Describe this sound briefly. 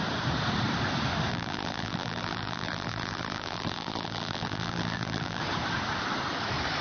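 Small waves washing steadily onto a sandy beach.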